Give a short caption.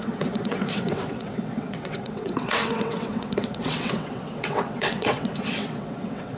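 Sharp plastic clicks and handling as a laptop battery is fitted into its bay.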